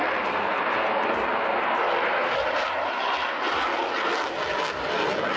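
Jet aircraft flying past overhead, its engine noise a steady loud rush that swells slightly about two seconds in.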